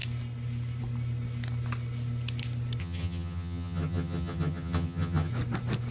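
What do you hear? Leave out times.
Scattered small clicks and a brief rustle, like something being handled, over a steady low electrical hum.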